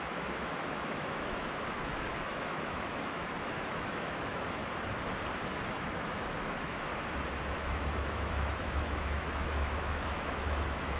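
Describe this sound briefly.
Steady rushing of river water, an even hiss with no breaks.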